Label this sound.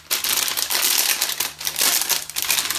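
packaging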